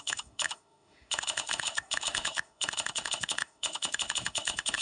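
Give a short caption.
Touchscreen keyboard key-press clicks as a message is typed on a phone.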